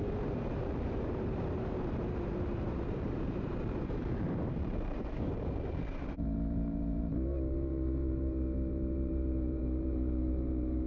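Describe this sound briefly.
Sport motorcycle at highway speed, heard from on the bike: heavy wind rush over the engine note.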